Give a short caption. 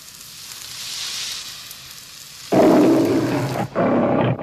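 Lion roars in an MGM-style studio logo.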